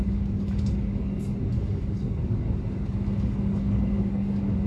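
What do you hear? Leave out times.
A passenger train running, heard from inside the coach.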